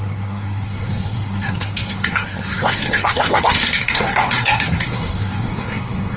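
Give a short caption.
Cooking oil poured from a bottle into a wok.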